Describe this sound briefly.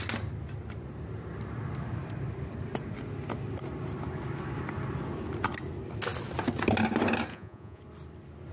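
Small clicks and taps of screws and a screwdriver as an industrial sewing machine's control board is screwed back into its metal case, over a steady low background hum.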